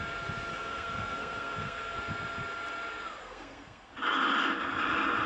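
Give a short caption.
A Gauge 1 model Class 66 diesel locomotive's onboard sound unit playing its engine start sequence.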